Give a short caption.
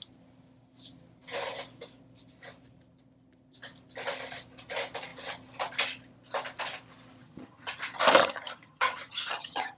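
Plastic toys being handled and set down: irregular clicks, taps and clatter.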